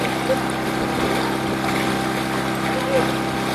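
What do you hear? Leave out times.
Engine of a small motor launch running at a steady cruising speed, an even drone, with water rushing along the hull.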